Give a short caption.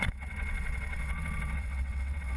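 Motorcycle engine idling steadily.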